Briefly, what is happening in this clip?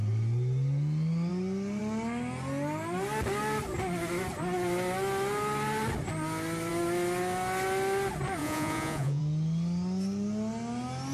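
Nissan Skyline R34 GT-R tuned to about 1000 hp, heard from inside the cabin under hard acceleration: the engine note climbs steeply through the gears in three long pulls, dipping briefly at each shift.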